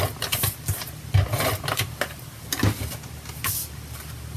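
Adhesive tape runner drawn across cardstock in short strokes, with two sharp knocks about a second and a half apart.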